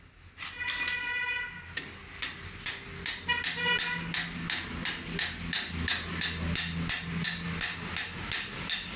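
Hammer tapping on metal in a steady run of sharp strikes, about three a second, with a metallic ring about half a second in and again near the end.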